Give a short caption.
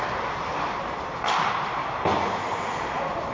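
Ice hockey play on a rink: skates scraping and carving the ice over a steady hiss, with sharp clacks of sticks and puck.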